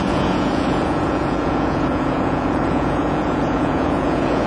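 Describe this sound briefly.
Boat engine running steadily, a constant hum with several steady tones.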